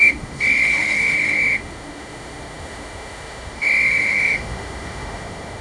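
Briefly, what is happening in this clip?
A whistle blown in separate steady blasts, each holding one pitch.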